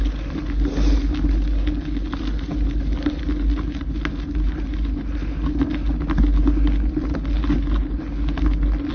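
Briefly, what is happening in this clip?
Mountain bike ridden on a gravel forest road: wind buffeting the microphone with a steady low rumble, over a constant crackle of small clicks and rattles from the tyres and bike.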